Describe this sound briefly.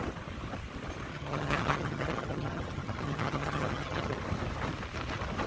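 Wind buffeting the microphone in uneven gusts over a steady low rumble from a large oil tanker passing close by.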